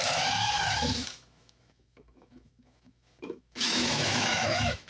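Power drill boring into a wooden sill plate, running in two bursts of about a second and a half and about a second, with a brief third burst right after the second.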